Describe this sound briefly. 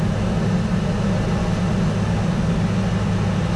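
Steady, loud low rush of airflow and engine noise from an aircraft descending through cloud on approach, heard from a camera mounted on its nose.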